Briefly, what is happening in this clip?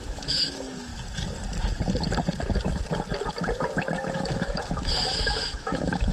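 Scuba diver breathing through a regulator underwater.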